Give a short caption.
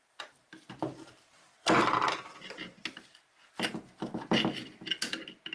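Rusty iron parts of an antique coal iron being handled and pried apart with a metal rod: irregular metallic clinks, knocks and scrapes in bursts, with quiet gaps between them.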